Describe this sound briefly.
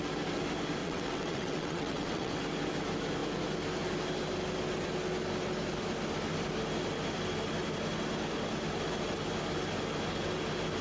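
A PP/PET strapping extrusion line running: a steady machinery hum with a few steady tones, unchanging throughout.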